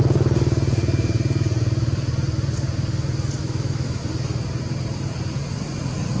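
An engine running with a steady low hum that slowly grows quieter.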